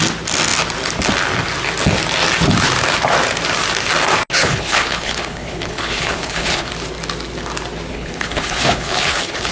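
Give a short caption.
Stiff leather rustling and creaking in irregular bursts as a tall Steel Ranger 20-eyelet leather boot is pulled on and its laces tugged.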